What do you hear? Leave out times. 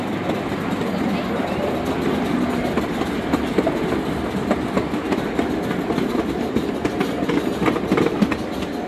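Miniature coal-fired steam train's passenger cars rolling along narrow-gauge track, the wheels clicking over rail joints.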